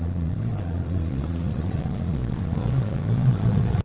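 A motor running with a steady low rumble that cuts off suddenly near the end.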